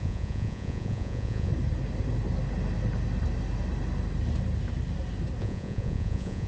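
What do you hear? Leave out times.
Intercity Express train running along the track: a steady, loud low rumble with no breaks.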